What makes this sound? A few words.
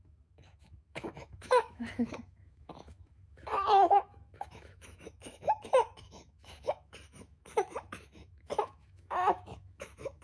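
baby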